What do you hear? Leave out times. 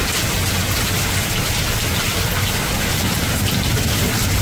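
Waterfall pouring: a steady rush of falling water with a low rumble underneath.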